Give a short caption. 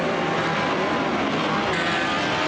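A pack of 1500cc banger racing cars running together on the track, several small engines revving up and down at once over continuous tyre and track noise.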